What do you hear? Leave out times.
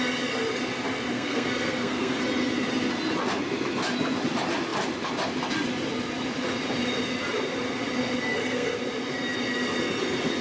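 Loaded CBH grain hopper wagons of a long freight train rolling steadily past at speed. The wheels keep up a continuous squeal.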